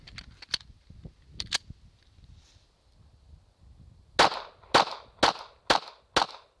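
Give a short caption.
Glock 42 subcompact pistol firing .380 ACP.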